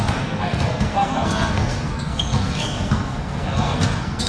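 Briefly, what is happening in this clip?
A basketball bouncing repeatedly on a hard court during a pickup game, mixed with players' voices calling out.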